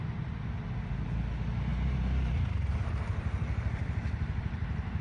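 Motorcycle engine running nearby, its low rumble growing louder about two to three seconds in and then settling into a fast, even pulsing.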